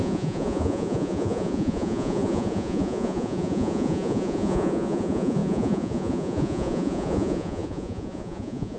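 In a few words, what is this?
wind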